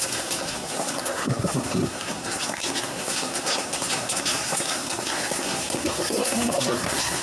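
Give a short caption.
Footsteps on a paved park path, an irregular run of short knocks.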